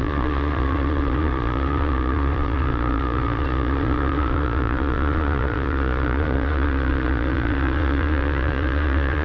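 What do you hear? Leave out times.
Vehicle engine running steadily while driving, its pitch slowly rising and falling.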